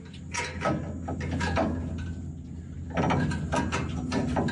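Ratchet wrench clicking in two short runs, undoing the fasteners that hold a small generator engine's carburetor.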